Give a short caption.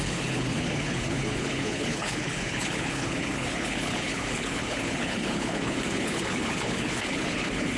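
Street traffic running steadily.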